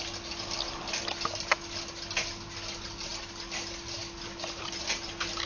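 Many mechanical cuckoo clocks ticking out of step with one another, giving a scatter of irregular clicks, over a steady hum.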